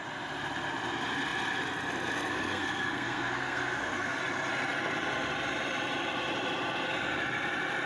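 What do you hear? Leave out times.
Handheld butane gas torch burning steadily as its flame singes the fine hair off wild boar skin.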